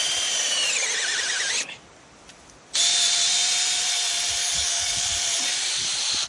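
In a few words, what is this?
drill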